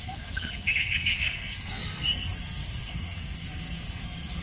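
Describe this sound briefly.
Wild birds calling over a steady low background rumble.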